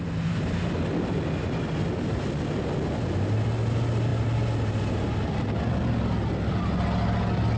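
Mega mud truck's engine running loudly and steadily, its deep note settling lower about three and a half seconds in.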